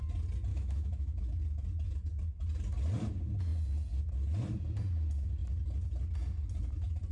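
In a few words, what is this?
car engine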